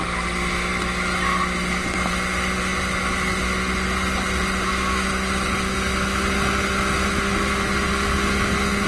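Motorboat engine running steadily at towing speed, a constant hum over water rushing in its wake, a little louder near the end.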